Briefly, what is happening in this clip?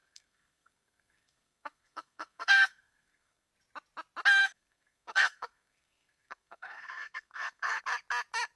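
Red junglefowl hen calling for a rooster.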